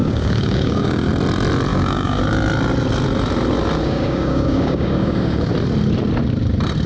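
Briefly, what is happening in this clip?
ATV engine running under way, heard from on board, its note rising and falling with the throttle, with wind rumbling on the microphone at times.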